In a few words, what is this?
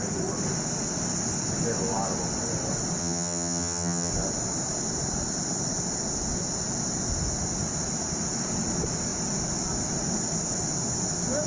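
insects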